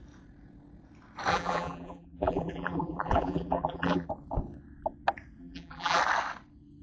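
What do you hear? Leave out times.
Dishes and a plastic colander knocking and clattering around a stainless steel kitchen sink, with a few short spells of tap water running while grapes are rinsed.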